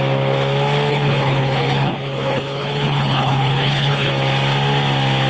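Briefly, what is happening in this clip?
Small boat's outboard motor running at a steady high speed.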